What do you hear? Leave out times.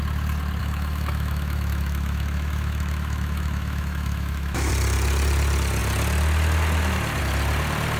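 A few sharp clicks.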